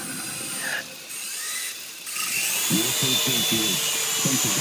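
Small electric motor of a toy RC helicopter whirring, setting in about halfway and louder toward the end.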